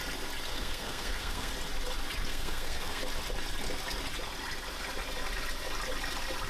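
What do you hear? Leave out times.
Kitchen faucet running steadily into a stainless steel sink during dishwashing, with a few sharp clinks of dishes being handled.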